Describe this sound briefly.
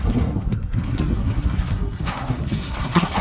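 Steel load chain rattling and scraping across a stack of flat steel plates on a flatbed trailer as it is pulled over the load.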